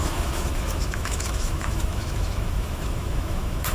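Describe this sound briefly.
Small clicks and faint crinkling of hands handling a small brass valve and a roll of thread-seal tape.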